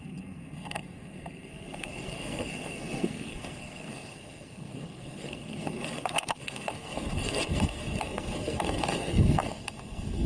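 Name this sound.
wind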